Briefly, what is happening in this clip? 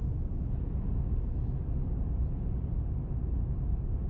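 Steady low rumble of a car driving at a constant speed: engine and tyre road noise heard from inside the cabin.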